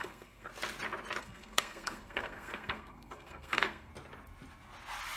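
A thin cover sheet rustling and crinkling as it is handled and laid over a sticky diamond painting canvas, with a sharp tap about one and a half seconds in and a longer sliding rustle near the end.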